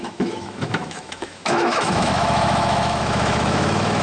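Craftsman PYT 9000 lawn tractor engine started with the key: a few clicks, then the engine catches about one and a half seconds in and runs steadily.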